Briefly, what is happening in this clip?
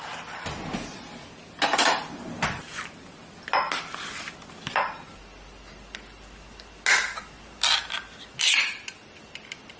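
Kitchen food preparation: a wrapper crinkling.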